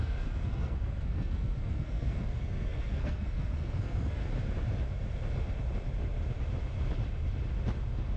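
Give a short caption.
Motorcycle riding along at a steady pace: the engine runs continuously under a loud, dense low rumble, and its tone drifts a little in pitch now and then.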